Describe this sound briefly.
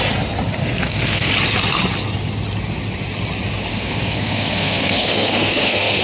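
Sea waves surging and breaking on the shore in rough monsoon seas.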